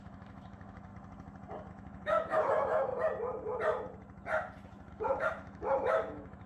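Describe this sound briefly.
A dog barking over and over, about a dozen short barks, some in quick runs, over a steady low hum.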